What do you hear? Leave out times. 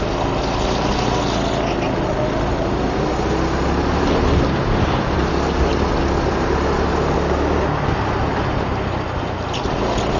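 Go-kart engine heard from onboard, its pitch rising and falling as the kart speeds up and slows through the corners, over a steady rush of noise.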